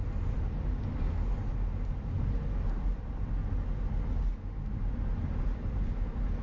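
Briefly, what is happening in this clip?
Steady low rumble of road and tyre noise inside a car cabin cruising at highway speed on a concrete roadway.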